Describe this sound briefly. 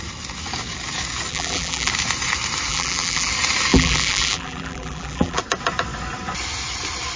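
Butter sizzling in a small pan on a propane camp stove.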